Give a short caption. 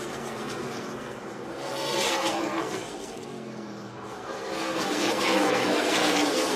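A pack of NASCAR K&N Pro Series stock cars running at race speed, their V8 engines rising and falling again and again as the cars come past and pull away.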